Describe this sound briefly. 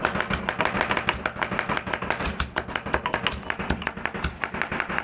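Hand food preparation.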